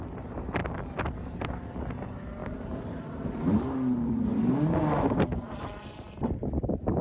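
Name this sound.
race car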